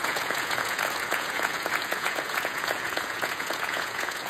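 Audience applauding, a dense steady patter of many hands clapping that cuts off abruptly at the end.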